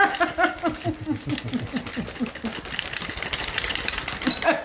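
Handheld shaker bottle being shaken hard and fast to mix a powdered drink, its contents rattling in rapid repeated clacks.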